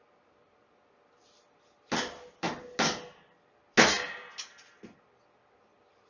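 Kittens play-fighting and bumping into their toys: a run of sharp knocks and clatters, each ringing briefly. Three come close together a little over two seconds in, the loudest follows about a second later, then two fainter ones.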